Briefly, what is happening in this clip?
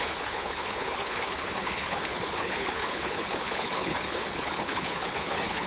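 A steady, even rushing noise with no tune or beat: the masking sound bed of a subliminal track, over which spoken affirmations are laid too quietly to be heard.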